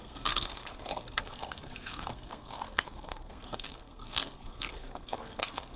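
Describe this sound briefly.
Several people biting into and chewing raj kachori, the crisp fried shells crunching and crackling in short, irregular bursts.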